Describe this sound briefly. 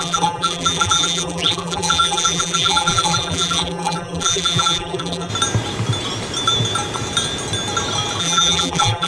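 Many sheep bells tinkling and clinking at once, without pause, as a flock grazes.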